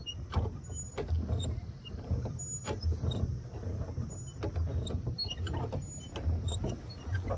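Sounds of a boat ride on a lake: an uneven low rumble with irregular sharp knocks and splashes from the boat on the water.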